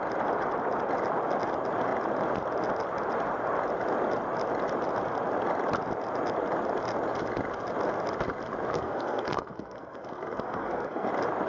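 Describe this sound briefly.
Steady rush of wind on the microphone mixed with bicycle tyres rolling on an asphalt path.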